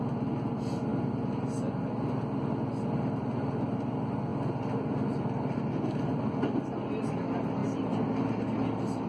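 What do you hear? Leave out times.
Running noise of a passenger train heard from inside the carriage as it crosses a steel railway bridge: a steady rumble with faint hums and a few light clicks.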